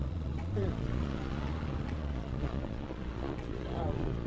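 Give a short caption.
Motorcycle engine running steadily while under way on a dirt road, heard from the rider's seat together with road and wind noise.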